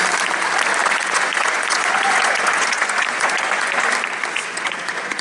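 A large seated audience applauding, the clapping thinning out and fading toward the end.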